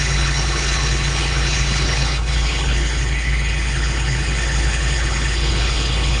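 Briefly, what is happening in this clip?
A heavy recovery truck's engine running steadily with a low rumble while the crane slowly lifts an overturned truck.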